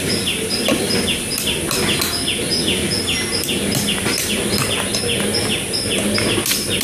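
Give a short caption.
Ambience at a pond's edge.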